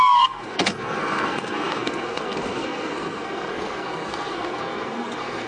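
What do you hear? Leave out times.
Police car siren wailing.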